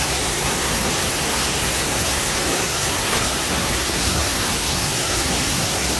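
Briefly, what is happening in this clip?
Man-made waterfall: water pouring over a concrete ledge into a canal and splashing onto rocks, a loud, steady rushing with no change.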